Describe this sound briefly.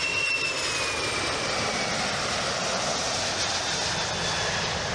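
Boeing 747-400 airliner on final approach, its four turbofan engines making a steady, loud jet rush with a high whine.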